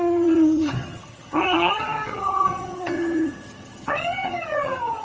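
Cat meows played by Amazon Alexa on a Fire TV Stick through the TV's speaker: three long meows, each rising briefly and then falling in pitch.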